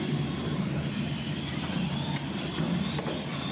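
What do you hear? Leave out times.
Electric radio-controlled monster trucks running flat out, their motors and gears giving a high whine that wavers up and down with the throttle.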